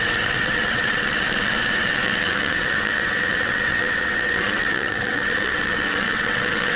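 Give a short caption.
Motorcycle engine running steadily at cruising speed, heard from on board a moving bike, with a steady high whine and road and wind noise.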